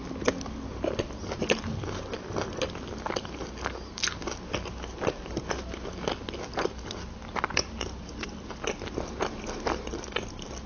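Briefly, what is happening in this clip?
Close-miked chewing and biting of a shawarma wrap: a steady run of small wet mouth clicks and smacks, with a few sharper, louder sounds along the way.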